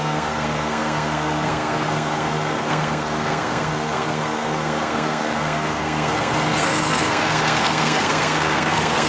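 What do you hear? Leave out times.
Ultralight aircraft's engine and propeller running steadily in flight, heard from on board as a loud, even drone.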